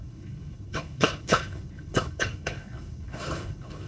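Light, irregular taps and clicks, about ten in a few seconds, from hands and a cat's paws moving on a tiled floor during play with the cat.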